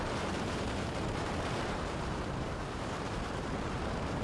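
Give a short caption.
Steady, loud rush of wind on the microphone mixed with the engine of a weight-shift microlight trike in flight.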